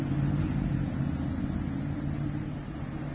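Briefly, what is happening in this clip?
Road traffic passing on a city street.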